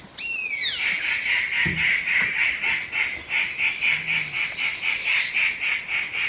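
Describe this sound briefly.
Forest insects shrilling steadily.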